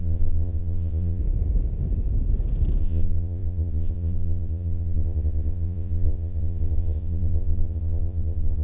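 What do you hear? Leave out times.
Wind buffeting the microphone of a paraglider pilot's pole-mounted camera in flight: a steady low rumble.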